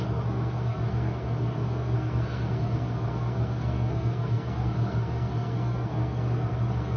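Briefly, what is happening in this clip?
Steady low mechanical hum over a constant even noise, unchanging throughout, with a couple of faint soft ticks.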